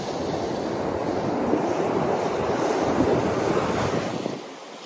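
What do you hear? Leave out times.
Surf breaking and washing up a sandy beach close by.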